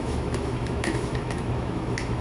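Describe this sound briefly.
A small metal spoon stirring in a glass coffee mug, clinking lightly against the glass in a few faint, irregular ticks over a low steady hum.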